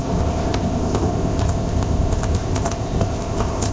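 Typing on a computer keyboard: about ten irregular keystrokes, over a faint steady hum.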